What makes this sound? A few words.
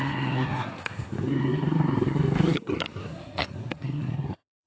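motorcycle engine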